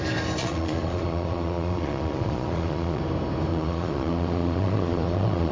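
Engine oil dipstick being handled in its tube: a short scraping rattle in the first second, over a steady low hum.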